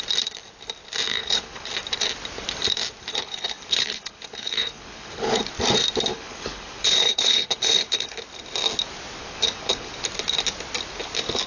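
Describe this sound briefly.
Small craft beads clicking and rattling against each other and their containers as they are picked through by hand, in irregular runs of light clicks.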